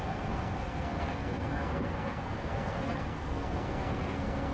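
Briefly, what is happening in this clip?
Running noise heard inside a JR East E231 series suburban electric train (set U-588, with renewed Hitachi IGBT-VVVF equipment) travelling at a steady speed: a continuous rumble of wheels and running gear with a steady held whine.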